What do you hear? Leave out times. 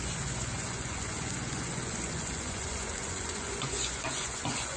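Kadhai paneer gravy simmering and bubbling in a pan on a gas burner: a steady sizzle with scattered short pops.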